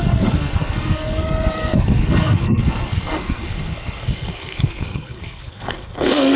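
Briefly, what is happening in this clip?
Electric motor whine of a Cyber Storm 33 mono RC speedboat running at speed on the water.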